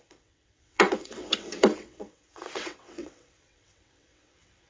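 Handling noise on a phone's microphone: a second or so of rubbing and a few sharp knocks as the phone is moved, a shorter scrape shortly after, then the sound drops out.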